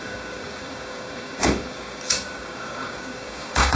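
Wooden-handled rubber stamp being pressed down onto a passport page on a table, giving a few short, light taps: two about a second and a half to two seconds in, and a quick pair near the end, with quiet room tone between.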